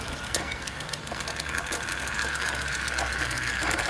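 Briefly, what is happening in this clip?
1-inch scale Minnie model traction engine running under load, giving fast, steady exhaust beats with a hiss and many sharp mechanical clicks.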